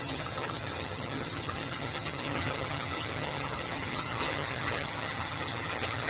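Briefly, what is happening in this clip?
Electric meat grinder running steadily, its motor humming while it forces soft, wet green mash out through the cutting plate with wet, squishing sounds.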